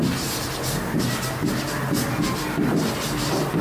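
Marker pen writing on a whiteboard: about ten short, faint strokes as a line of words is written.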